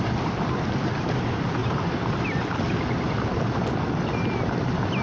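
A large flock of pelicans taking off and settling on water: a steady rush of flapping wings and splashing. A few short, high bird chirps come through in the second half.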